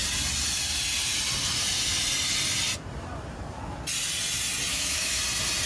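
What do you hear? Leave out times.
Pressurised gas jetting out with a loud hiss, a typical fog or air-blast scare effect.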